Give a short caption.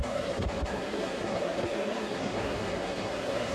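John Deere crawler dozer running steadily under load with a constant whine, its pitch dipping and rising now and then as it works through brush.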